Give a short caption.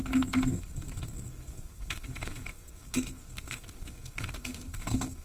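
Computer keyboard being typed on, faint, in short runs of keystrokes with pauses between them.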